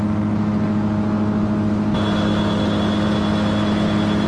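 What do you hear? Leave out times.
An engine running steadily.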